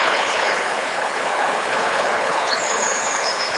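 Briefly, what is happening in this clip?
Class 205 'Thumper' diesel-electric multiple unit's English Electric four-cylinder diesel engine running steadily as the unit stands at the platform, with a bird singing two descending trills.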